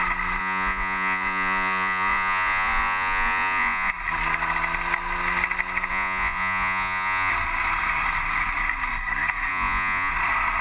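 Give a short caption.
Onboard sound of a 1960 Cooper T-52 Formula Junior's four-cylinder engine at racing speed.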